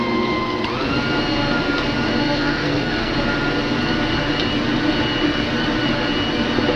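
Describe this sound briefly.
Arno Planetária Essencial stand mixer running, its beaters whipping a heavy, chilled ice cream base.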